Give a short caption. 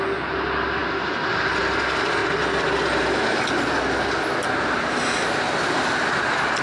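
Steady traffic noise from a motorway: tyres and engines of cars and lorries passing continuously.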